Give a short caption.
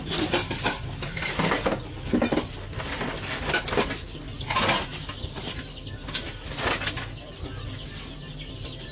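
Thin wooden slats clattering and knocking together as they are handled and laid across a wire-mesh wooden tray frame.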